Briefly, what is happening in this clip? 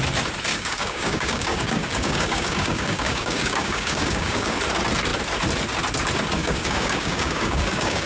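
Rain falling on a small sailboat's cabin roof, heard from inside the cabin.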